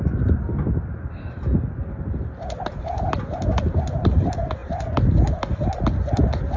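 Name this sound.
jump rope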